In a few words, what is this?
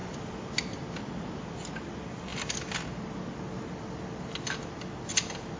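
plastic connector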